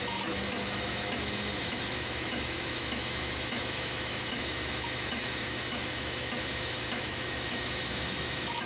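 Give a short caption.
Floppy drive reading an install disk.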